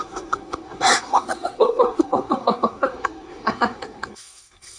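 Quick, rhythmic ha-ha-ha laughter in a run of short pulses that stops suddenly about four seconds in.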